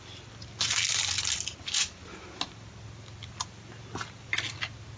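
Rustling and handling noises, as someone moves about and reaches for the recording phone. There is a burst of rustling about a second in, a sharp click near two seconds, and a few light clicks and rustles near the end.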